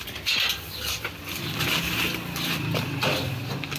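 A few sharp metal clicks and rattles as the handle and latch of a locked metal louvered door are tried, with a low steady drone in the second half.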